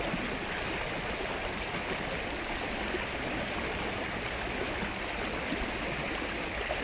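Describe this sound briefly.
Rain falling steadily on the open water of a lake, an even patter of drops with no let-up.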